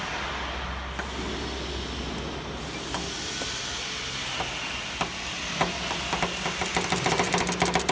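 Steel spatulas chopping on the frozen steel pan of a fried ice cream roll machine: scattered taps at first, turning into a fast, louder clatter near the end, over the steady hum of the machine's cooling unit.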